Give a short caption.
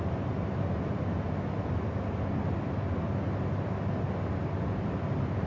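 Steady low rumble of jet airliner cabin noise at cruise: engine and airflow noise heard inside the cabin, unchanging throughout.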